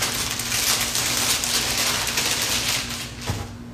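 Folded saris being handled and shuffled on a stack: a steady rustle of cloth with small crackles. It dies away about three and a half seconds in.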